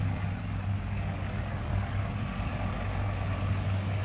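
Helicopter lifting off and climbing, its rotor thudding in a steady fast beat under a constant high whine.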